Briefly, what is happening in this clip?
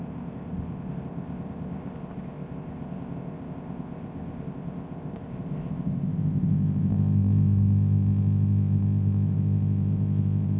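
Pickup truck's engine and exhaust droning steadily while driving, heard from inside the cab.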